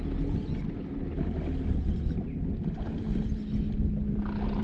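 A boat motor running steadily: a low rumble with a steady hum.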